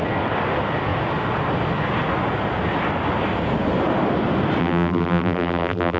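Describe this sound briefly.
Airliner jet engines running, a steady rush.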